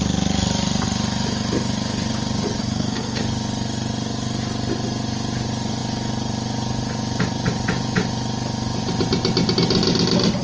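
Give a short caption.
OCA vacuum lamination machine's vacuum pump running just after being switched on, a steady hum with a high hiss that gradually grows quieter.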